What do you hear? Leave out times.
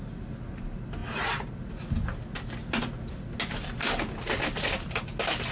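A trading card hobby box being unwrapped and opened by hand: plastic wrap crinkling and cardboard and packs rustling, in a scattered run of short crackles and clicks.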